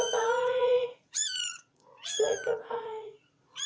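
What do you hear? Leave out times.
Young kitten meowing over and over.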